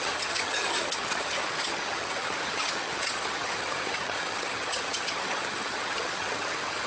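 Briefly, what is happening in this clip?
Steady rain falling.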